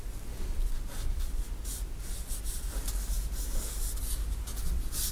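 Ballpoint pen scratching over paper in many short, light sketching strokes, over a low steady hum.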